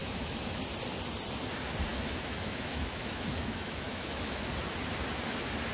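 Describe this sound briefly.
The Manjira River in flood, its turbulent water rushing steadily over rapids.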